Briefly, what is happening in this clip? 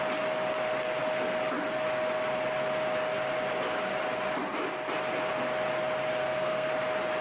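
A steady machine hum with one constant mid-pitched tone over an even background noise, unchanging throughout.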